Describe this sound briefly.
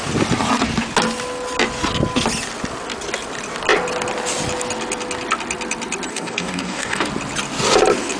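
Wooden case and movement of a vintage Elliott Westminster mantle clock being handled, with irregular clicks and several louder knocks.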